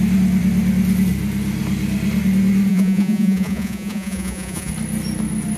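A BMW E30's engine running at low revs as the car backs slowly out of a garage. It grows a little quieter as the car moves away.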